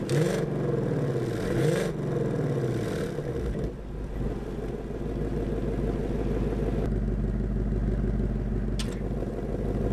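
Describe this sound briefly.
2024 Ford Mustang Dark Horse's 5.0-litre V8 idling through its quad-tip exhaust, heard from right behind the car.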